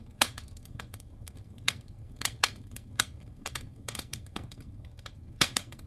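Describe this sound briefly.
Fire crackling: irregular sharp pops and snaps, some much louder than others, over a low steady rumble.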